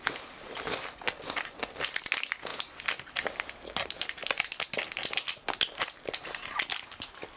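Foil-lined plastic wrapper of a chocolate bar being torn open and peeled back by hand: a dense run of sharp crinkles and crackles.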